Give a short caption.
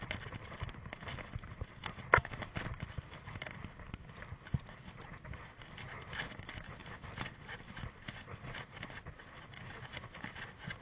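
Mountain bike riding over a dirt singletrack trail: tyres running on dirt.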